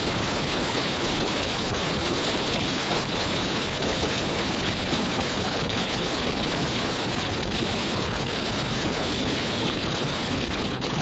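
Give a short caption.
Loud, steady rush of wind on the microphone with a vehicle running underneath, unchanging throughout, as when recording from a moving vehicle.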